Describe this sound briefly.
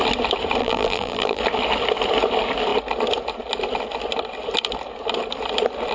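Mountain bike rolling fast over a gravel forest track, recorded by a camera mounted on the bike: a steady rushing rumble of tyres on gravel, broken by frequent rattles and knocks over bumps.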